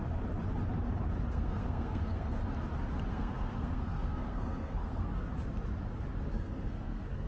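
Steady city road traffic, a continuous low rumble of passing cars.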